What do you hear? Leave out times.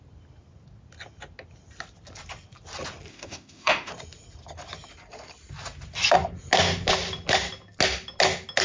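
Hammer blows on a wood block held over a homemade PVC-pipe seal driver, driving a new pinion seal into a Dana 44 axle housing.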